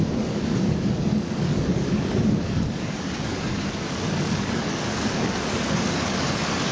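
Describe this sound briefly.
Heavy rain pouring steadily in a thunderstorm.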